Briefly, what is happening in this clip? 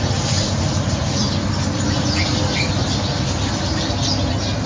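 A dense, continuous chorus of many Eurasian tree sparrows chirping and chattering together at their evening roost.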